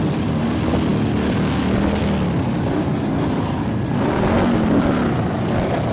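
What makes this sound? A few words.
motorcycle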